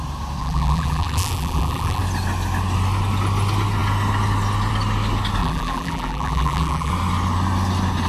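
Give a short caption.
Heavy diesel engine of earthmoving machinery.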